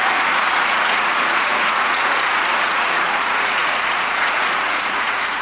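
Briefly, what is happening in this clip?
Large audience applauding.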